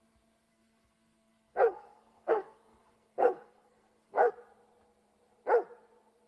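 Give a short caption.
A dog barking at a hovering drone: two drawn-out wavering cries.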